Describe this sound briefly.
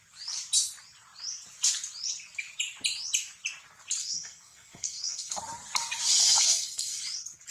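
High-pitched animal chirps: many short, upward-hooked squeaks repeated irregularly.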